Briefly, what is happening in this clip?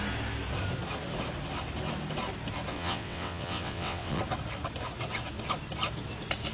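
Steady low traffic rumble.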